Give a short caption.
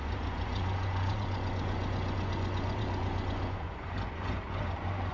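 Fishing boat's engine running with a low, rapid throb.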